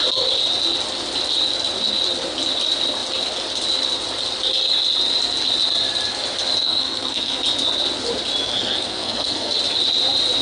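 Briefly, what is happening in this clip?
Rain on a flooded street: a steady high hiss with scattered drips and splashes.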